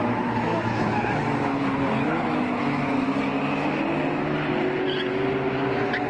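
BMW E36 drift cars running hard on a track, engine pitch rising and falling as the driver works the throttle, with tyres squealing as the car slides sideways. The sound cuts off abruptly near the end.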